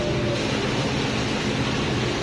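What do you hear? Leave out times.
Water and fish rushing down a stainless steel chute into a fish hold, a steady wash of noise, over the loud hum of a ship's machinery.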